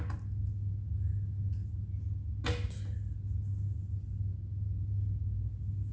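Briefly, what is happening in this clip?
Lego Technic plastic pieces being handled and fitted, giving short sharp clicks and taps.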